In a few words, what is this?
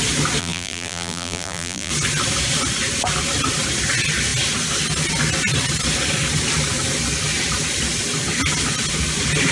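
water tap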